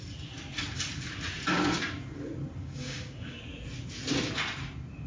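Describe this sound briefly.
Handling noises: scattered light knocks and rustles.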